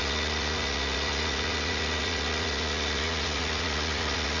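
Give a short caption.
BMW E90 3 Series engine running steadily at a constant speed, with a faint, thin, steady whine above the engine note.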